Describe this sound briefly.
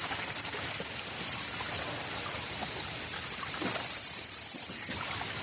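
Crickets chirring faintly: a steady high trill.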